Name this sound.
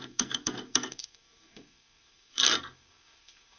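prop nut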